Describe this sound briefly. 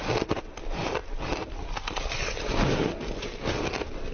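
Close-miked crushed ice.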